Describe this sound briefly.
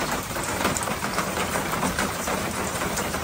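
Steady rain falling on the yard, a dense, even patter of drops.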